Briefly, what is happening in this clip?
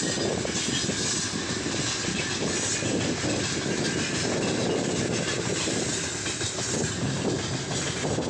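Heavy freight train of open gondola wagons rolling past.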